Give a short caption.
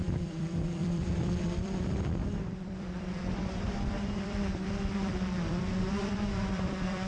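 Drone's electric motors and propellers humming steadily in flight, the pitch wavering slightly as the throttle changes.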